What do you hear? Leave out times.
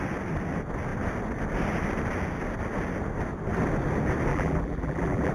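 Steady wind noise buffeting the microphone of a camera riding on a moving mountain bike, mixed with the rush of tyres on a wet tarmac lane.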